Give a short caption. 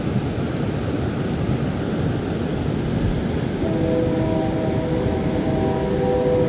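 Steady rushing of water from a small waterfall and rapids.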